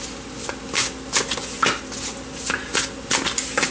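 A tarot deck being shuffled by hand, packets of cards slapping and sliding against each other in irregular soft clicks, a few a second.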